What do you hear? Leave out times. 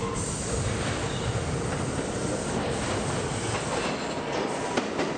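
New York City Subway train pulling into an underground station.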